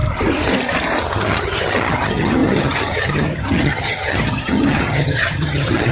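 River water lapping and trickling around a bamboo coracle, with a few light rustles of newspaper wrapping.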